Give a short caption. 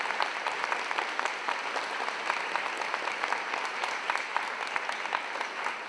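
Audience applauding steadily, the clapping fading out shortly after the applause ends.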